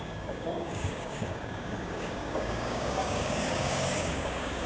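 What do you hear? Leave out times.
Tram running on its rails.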